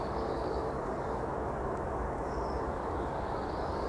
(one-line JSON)
{"title": "Ranst, Belgium - zevenbergen bos", "date": "2017-03-04 06:55:00", "description": "recorded with H4n and 2 AKG C1000 originally for quadrofonic listenening", "latitude": "51.20", "longitude": "4.56", "altitude": "25", "timezone": "Europe/Brussels"}